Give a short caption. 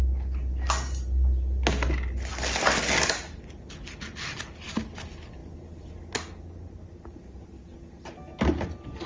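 Kitchen handling sounds: a string of separate knocks and thunks, like cupboard doors closing and items being set down.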